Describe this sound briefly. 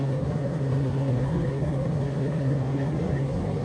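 KiHa 40 diesel railcar's N-DMF13HZI six-cylinder diesel engine running steadily under load, heard from inside the car over the train's running rumble.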